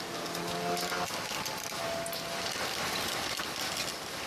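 Scattered light clicks and taps of hands working at a motorcycle's plastic tank side fairing panel and its screws to take it off.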